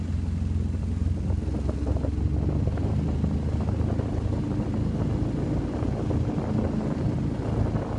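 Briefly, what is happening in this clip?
Motor of a small flat-bottomed river boat running steadily under way, a loud continuous drone.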